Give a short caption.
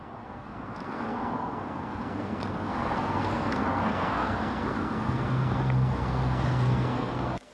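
Road traffic: a motor vehicle's noise growing steadily louder.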